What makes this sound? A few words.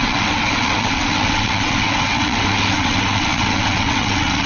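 diesel railcar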